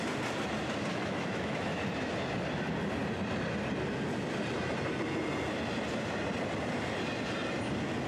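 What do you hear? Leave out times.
Double-stack intermodal container train rolling past, its steel wheels clacking and rumbling on the rails in a steady, loud run of passing cars.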